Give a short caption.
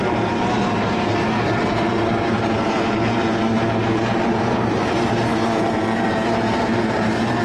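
Outboard engines of several tunnel-hull racing powerboats running at race speed together, a steady, dense engine drone with no let-up.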